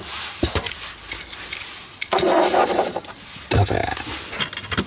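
Die-cast metal toy trucks being set down and pushed about on a tabletop: a sharp click right at the start, a few softer knocks and a short scrape, then a low thud and a couple of clicks near the end.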